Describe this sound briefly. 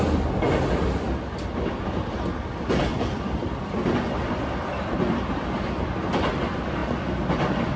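E233 series electric train heard from inside the carriage while running at speed: wheels rumbling on the rails with scattered rail-joint clicks.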